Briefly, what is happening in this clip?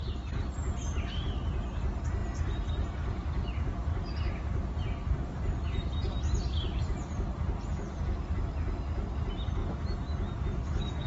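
Small songbirds chirping and calling on and off throughout, over a steady low rumble.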